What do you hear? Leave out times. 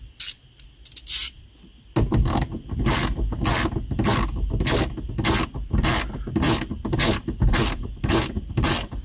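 Hand ratchet wrench driving in two fasteners.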